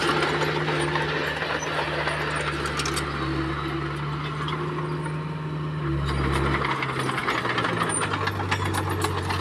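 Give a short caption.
Komatsu D20P bulldozer's diesel engine working in repeated cycles.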